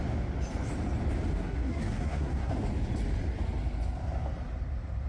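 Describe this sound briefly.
Freight train of autorack cars rolling past at close range: a steady rumble with irregular clacking of steel wheels over the rail joints.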